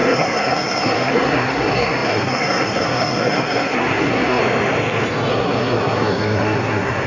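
Hino 500 dump truck's diesel engine pulling hard up a steep climb at close range: a loud, steady, dense rumble with a thin high whine running over it.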